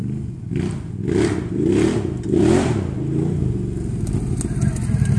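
2013 Can-Am Outlander 800R Max ATV's V-twin engine through an HMF slip-on exhaust, rising and falling in pitch several times, then running steadily and louder near the end as the machine comes close.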